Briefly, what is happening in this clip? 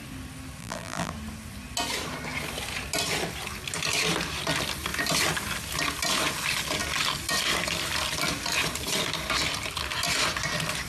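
Crab pieces being stir-fried in an aluminium wok: a metal spatula and spoon scrape and clink against the pan over a continuous sizzle.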